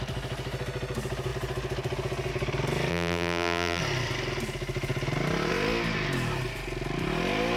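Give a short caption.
KTM Duke 200's single-cylinder engine idling steadily.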